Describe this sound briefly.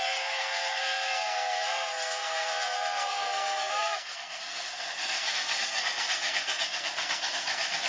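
Double-headed K-37 and K-36 Mikado narrow-gauge steam locomotives working hard upgrade, their exhaust and steam making a steady rushing noise.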